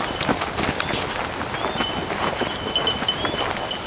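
Footsteps walking over dry, stony forest ground: irregular crunches and scuffs.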